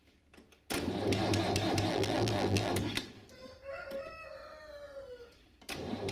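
UTB DT445 tractor's diesel engine idling with a steady clatter. It cuts in about half a second in, fades out around the middle and returns abruptly near the end. In the lull a rooster crows once, a long call that falls in pitch at the end.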